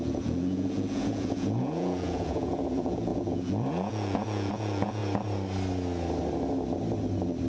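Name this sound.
car exhaust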